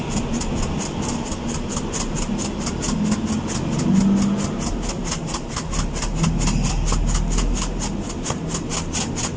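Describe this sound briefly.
Wire-mesh sieve being shaken over a plastic bowl while flour sifts through.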